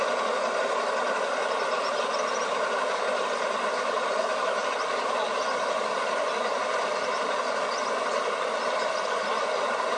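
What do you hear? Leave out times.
Outboard boat motors idling at a steady, even pitch.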